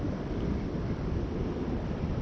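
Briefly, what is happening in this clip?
Surf breaking and washing up the beach around the feet, with strong wind buffeting the microphone as a steady low rumble.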